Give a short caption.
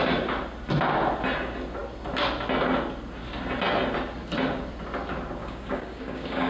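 Plastic MC4 solar connectors being handled and pushed together into a branch connector: several irregular clicks and knocks.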